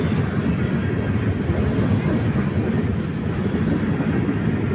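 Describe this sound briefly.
Freight train of covered hopper cars rolling past at close range: a loud, steady rumble of steel wheels on rail.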